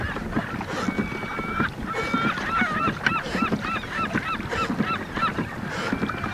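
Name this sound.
bird flock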